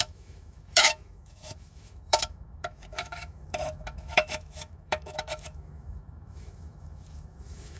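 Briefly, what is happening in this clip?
Metal tool scraping and clinking inside the cast aluminium gearbox bellhousing as dirt and clutch-lining dust are cleaned out: many short, sharp clicks and scrapes.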